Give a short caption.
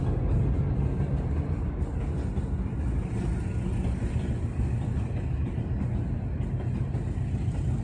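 Two CC 201 diesel-electric locomotives pass at the head of a container freight train.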